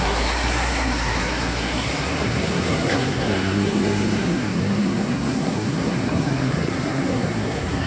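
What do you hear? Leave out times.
Diesel coach engines running with traffic noise, steady throughout.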